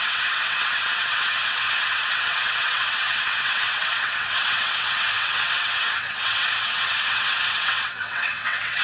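Steam hiss from the ESU LokSound V5 sound decoder in a ROCO model of the DR class 18 201 steam locomotive, played through the model's small speaker while it stands still. The hiss cuts in suddenly and runs steadily, with brief dips about four and a half and six and a half seconds in and a longer sag near the end.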